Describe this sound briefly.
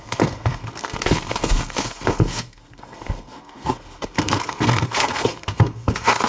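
Trading card box packaging and pack wrappers being torn open and crinkled by hand. Dense crinkling.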